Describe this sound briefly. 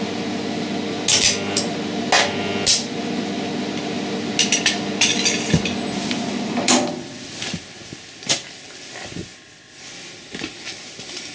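Ferm Concept 210 arc welder's transformer humming while energised as a 415 V supply, with irregular sharp metallic clicks.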